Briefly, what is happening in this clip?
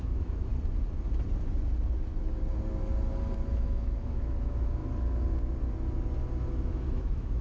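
Fiat 124 Coupe engine heard from inside the cabin on a hill climb. Its note rises several times as it pulls through the gears, over a heavy, steady low rumble of engine and road.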